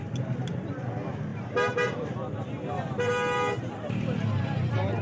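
Two vehicle horn toots: a short one about two seconds in and a longer one, about half a second, a second and a half later. Both sound over a busy crowd's chatter.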